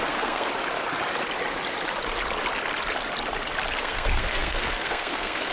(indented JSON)
{
  "title": "Wasserbach am Restipass, Schmelzwasser",
  "date": "2011-07-08 12:45:00",
  "description": "Schelzwasser in Bach am Restipass, gute Weitsicht, keine anderen Wander.innen, Sonne ist hell und grell, Wind macht zu schaffen",
  "latitude": "46.39",
  "longitude": "7.73",
  "altitude": "2225",
  "timezone": "Europe/Zurich"
}